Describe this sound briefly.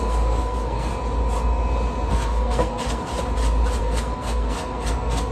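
Paintbrush rubbing and scrubbing across a canvas in repeated strokes, over a steady faint hum.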